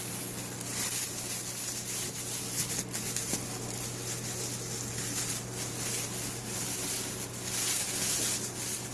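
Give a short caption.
Thin plastic shopping bags rustling and crinkling as they are handled, with irregular crackles, over a steady low hum.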